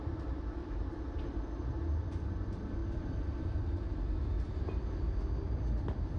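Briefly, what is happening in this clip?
Tram running along the track.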